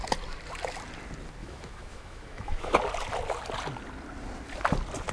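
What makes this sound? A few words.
fish splashing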